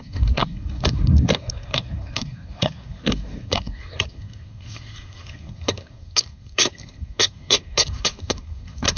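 Hammer striking a steel chisel driven into a quartz crystal pocket in rock, chiseling to work crystal points loose. The blows come about two a second, several with a metallic ring. After a short pause past the middle, lighter and quicker taps follow.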